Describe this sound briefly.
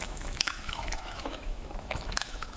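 Close-up biting and chewing of a crisp, flaky pastry cake, with irregular crackly crunches as the layers break.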